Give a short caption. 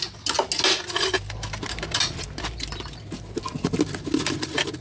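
Hacksaw cutting through the sheet-metal wall of a cement-filled tin paint can, in runs of quick back-and-forth strokes, with short louder scrapes of metal and cement earlier on.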